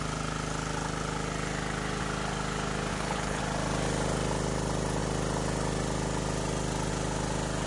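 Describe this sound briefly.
Bison 3 kVA petrol generator's single-cylinder engine running at a steady speed, with an even, unchanging hum.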